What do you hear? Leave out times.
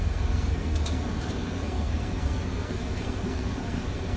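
Double-decker bus engine and running noise heard from inside the passenger cabin: a steady low rumble, with a couple of faint clicks or rattles.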